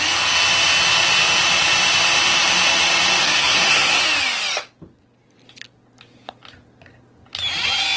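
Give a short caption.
Cordless drill with a bit spinning against a stripped tri-point screw in an iPhone 7, an attempt to bite in and turn the screw loose.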